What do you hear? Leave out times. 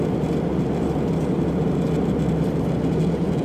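Steady drone of jet engines and rushing air, heard inside an airliner cabin in flight.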